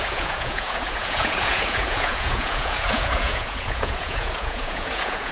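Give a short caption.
River water splashing and flowing around a bamboo raft as it drifts downstream, a steady rushing hiss with a few faint ticks and a low rumble underneath.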